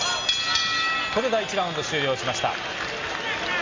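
A boxing ring bell is struck once near the start and rings for about a second, marking the end of a round. Voices call out over arena crowd noise.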